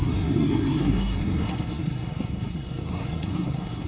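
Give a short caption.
Small boat's outboard motor running.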